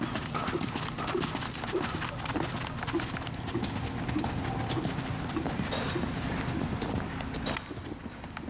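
Hoofbeats of a horse cantering on a sand arena: a steady run of dull thuds, which grow quieter about seven and a half seconds in.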